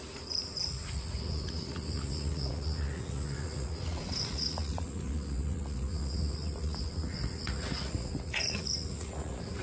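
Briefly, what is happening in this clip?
Insects chirping: short high-pitched pulses repeating in clusters throughout.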